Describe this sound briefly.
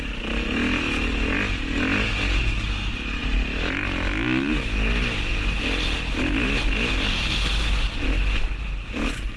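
KTM dirt bike engine under way, its revs climbing and dropping again and again as the throttle is worked, with a heavy wind rumble on the helmet-mounted microphone.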